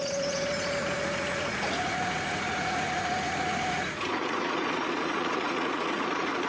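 Truck engine running with a steady whine that steps up in pitch about two seconds in; about four seconds in it gives way to a different engine sound with a higher hum.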